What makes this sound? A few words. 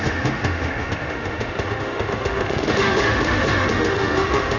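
motorcycle engine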